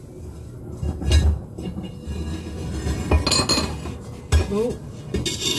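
Ceramic kiln shelf and kiln props being lifted out of the kiln: a few scattered clinks and knocks, the sharpest about one and a half seconds in and again about three and a half seconds in.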